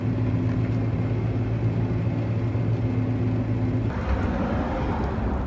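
A steady low hum, then about halfway through water sprinkling from a plastic watering can's rose onto potting soil in a pot, an even splashing hiss.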